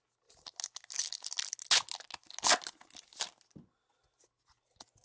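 A 2017 Donruss baseball card pack being torn open by hand: a run of crinkling, tearing crackles, loudest about two seconds and nearly three seconds in.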